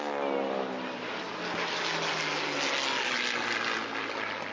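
Propeller warplane with a radial engine passing low overhead. Its engine note drops in pitch and fades over the first second or so as it goes by, and a rougher steady engine drone carries on after.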